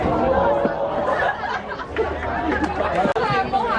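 Several spectators' voices talking and calling out over one another, with a single sharp knock near the end.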